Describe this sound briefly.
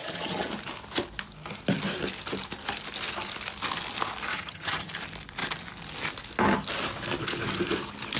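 Butter slime being torn off and pressed into small plastic containers by hands in crinkling disposable plastic gloves, a steady crackly rustle with a few sharp plastic knocks now and then.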